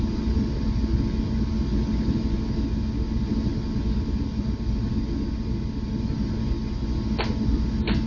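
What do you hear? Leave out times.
Steady electrical hum and hiss from a security camera's built-in microphone.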